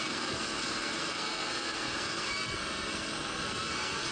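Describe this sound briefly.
Shop vacuum running steadily while its hose sucks up rotted plywood debris.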